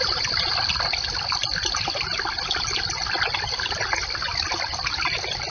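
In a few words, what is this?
brook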